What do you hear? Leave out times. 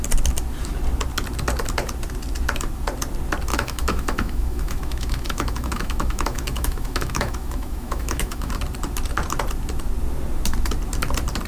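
Typing on a computer keyboard: a continuous, irregular stream of key clicks.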